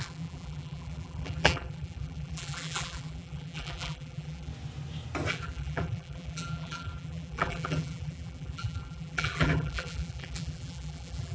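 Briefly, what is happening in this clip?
Metal slotted spatula scraping and knocking against a nonstick frying pan as charred tomatoes, onion and garlic are lifted out, with scattered clinks of utensils and dishes.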